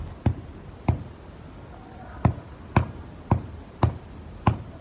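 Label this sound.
garden tool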